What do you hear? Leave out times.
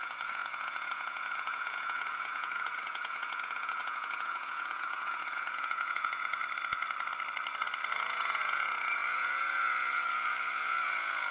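80cc two-stroke motorized-bicycle engine running steadily under way, with a raspy high buzz throughout.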